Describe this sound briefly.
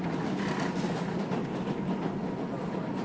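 R142 subway car running on elevated track, heard from inside the car: a steady rumble of wheels on rail.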